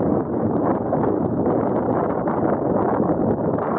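Steady wind buffeting the camera's built-in microphone, a dull rumbling rush with no distinct events.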